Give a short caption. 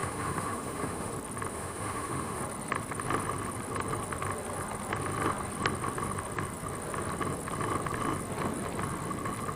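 Bicycle rolling along a dirt and gravel trail: continuous tyre noise with many small rattles and clicks from the bike over the rough ground, and some wind on the microphone.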